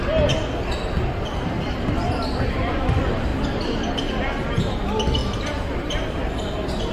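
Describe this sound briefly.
Gym game sounds: a crowd talking and calling out in a large, echoing hall, with a basketball being dribbled on the hardwood court and short knocks throughout.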